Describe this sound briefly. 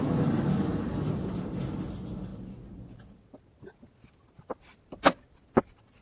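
Portable band sawmill running steadily.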